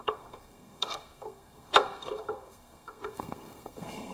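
Scattered small clicks and knocks of parts and tools being handled during a foot peg install, with one louder clack about two seconds in and a brief rustle near the end.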